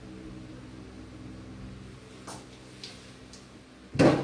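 A steady low hum with a few faint clicks, then a single loud thump near the end, like something knocked or bumped in a small room.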